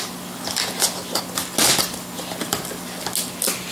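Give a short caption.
Cardboard box being torn and pried open by hand.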